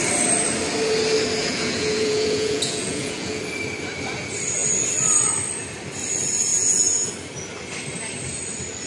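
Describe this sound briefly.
Express passenger train's coaches rolling past close by as it comes into the station.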